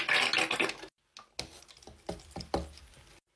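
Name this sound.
cleaning products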